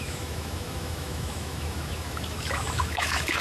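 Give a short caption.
Hands sloshing and splashing in shallow muddy water.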